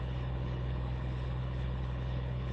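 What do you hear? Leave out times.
The CAT C15 inline-six diesel of a 2006 Peterbilt 379 semi truck running steadily at low revs.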